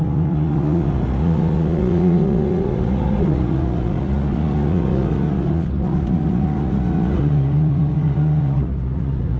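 Straight-piped BMW M2's turbocharged straight-six heard from inside the cabin under power. Its pitch climbs steadily for about three and a half seconds, drops sharply at an upshift, then holds fairly steady. Near the end it eases down in pitch and loudness as the throttle comes off.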